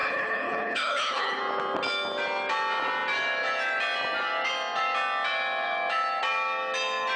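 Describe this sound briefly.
Bronze carillon bells of the Bruges Belfry played by their automatic mechanism. Many bells are struck in quick succession, ringing out a tune of many overlapping notes, loud and close among the bells.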